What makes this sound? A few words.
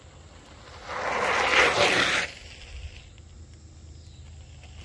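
electric scooter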